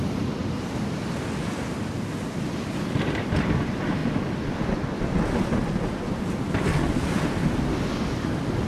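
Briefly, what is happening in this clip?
A deep, steady rushing noise like wind and surf.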